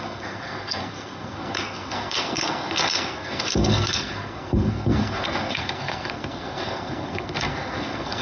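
Small wooden toy parts being handled: scattered light clicks and taps, with a few heavier knocks about three and a half to five seconds in.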